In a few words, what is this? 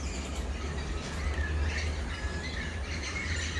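birds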